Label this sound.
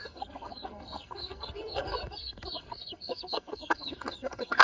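chicks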